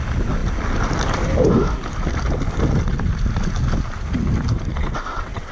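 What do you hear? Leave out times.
Wind buffeting the microphone over the continuous rattle and crunch of a mountain bike rolling fast down loose rock and gravel, picked up by a camera mounted on the bike.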